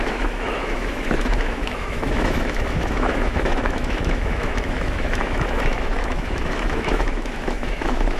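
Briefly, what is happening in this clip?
Mountain bike riding fast down a rough dirt and rock trail: tyres rolling over dirt and loose stones, with the bike clattering over bumps in many short knocks, under steady wind buffeting on the microphone.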